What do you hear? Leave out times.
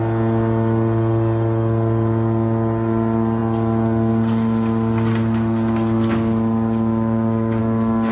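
Cruise ship MSC Opera's horn sounding one long unbroken blast, a deep steady note, a warning as the ship runs out of control into the quay.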